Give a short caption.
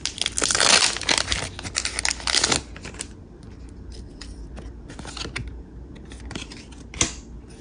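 Foil wrapper of a Pokémon booster pack being opened, in several short bursts of crinkling and tearing.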